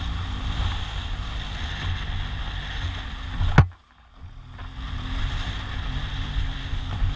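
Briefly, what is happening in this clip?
BMW R1200GS Adventure's boxer-twin engine running under way, largely buried in wind buffeting on the camera microphone.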